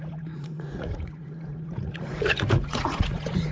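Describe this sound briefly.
Handling noise while a big fish is fought on rod and reel from a boat.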